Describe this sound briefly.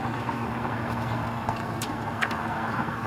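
Outdoor street ambience: a steady low hum under a faint noise bed, with a few scattered light clicks.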